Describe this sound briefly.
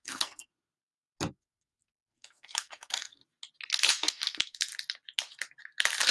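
Foil trading-card pack wrappers being torn open and crinkled by hand, in irregular bursts of crackling with a few short pauses.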